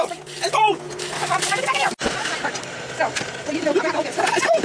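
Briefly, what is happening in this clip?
Indistinct voices talking and calling out.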